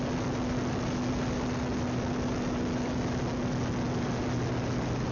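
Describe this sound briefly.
Electric motor and propeller of an E-flite Apprentice RC trainer plane running steadily at full throttle, a low steady drone under heavy wind rush across a camera mounted on the wing.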